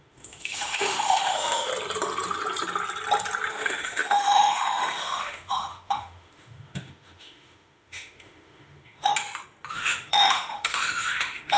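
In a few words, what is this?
pouring liquid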